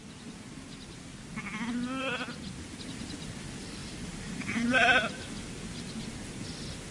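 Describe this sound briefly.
Sheep bleating in a hill-farm field recording.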